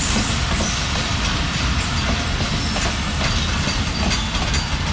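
Passenger coaches of a Pakistan Railways express rolling past close by. A loud, steady rumble of wheels on the track, broken by irregular clicks as the wheels pass over rail joints.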